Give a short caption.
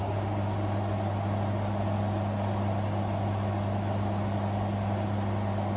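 Cabin noise of a light propeller aircraft in flight.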